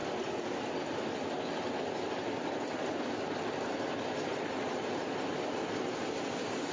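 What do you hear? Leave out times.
Tractor-driven paddy thresher running at working speed, threshing rice paddy as it is fed into the hopper: a loud, steady mechanical rattle. The tractor's diesel engine runs steadily underneath.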